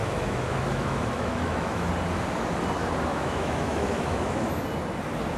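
Steady road traffic noise mixed with rushing wind on the microphone, heard while riding a U-bike rental bicycle along a main road.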